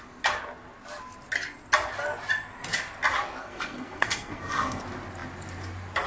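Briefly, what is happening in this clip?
A string of irregular light clicks and clinks, some with a brief ring, with no steady rhythm.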